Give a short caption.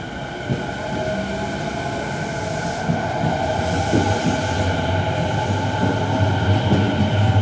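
Rinkai Line 70-000 series electric train pulling out and accelerating: the motor whine rises in pitch while the rumble of wheels on rail grows steadily louder as the cars pass.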